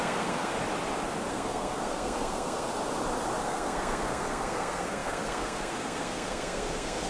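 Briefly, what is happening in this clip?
Ocean surf breaking and washing up a sand beach in a continuous, swelling rush.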